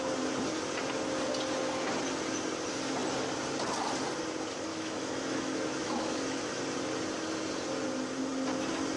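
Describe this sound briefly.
Volvo EC750E HR demolition excavator running steadily under hydraulic load, its hum stepping in pitch now and then, while its demolition shear bites into steel beams. A few sharp metallic cracks and clanks stand out.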